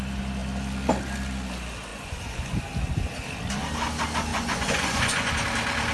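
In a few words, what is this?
engine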